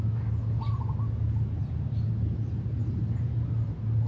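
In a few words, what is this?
bird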